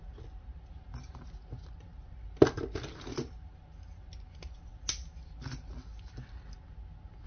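Small metal clicks and clinks from a gold-tone chain and hinged locket being handled and pried open. There is a louder rattle about two and a half seconds in and a sharp click about five seconds in, over a faint steady hum.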